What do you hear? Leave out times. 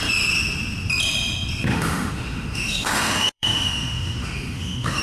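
Badminton doubles rally.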